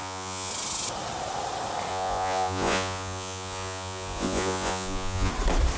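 A heavy cardboard box holding a lawn mower being lifted from a car trunk and set down on a concrete driveway: a few scattered knocks and scrapes, then a heavy thud about five and a half seconds in. A faint high insect buzz in the background.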